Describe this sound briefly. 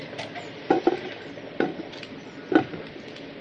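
Onions and tomatoes being set down one by one on a stainless steel plate.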